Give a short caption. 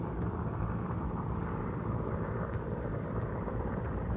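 Military transport helicopter flying past, its rotor and engine making a steady drone.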